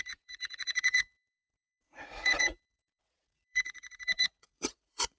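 Handheld metal-detecting pinpointer giving its alert, a fast pulsing beep at one fixed pitch in three short bursts, which signals metal close to the probe. Two sharp clicks follow near the end.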